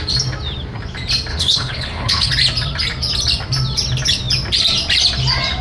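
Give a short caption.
Caged lovebird singing in the long chattering "ngekek" style.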